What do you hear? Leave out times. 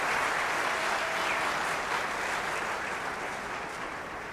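Audience applause with cheering and a few whistles, starting just after an a cappella barbershop chorus cuts off its final chord.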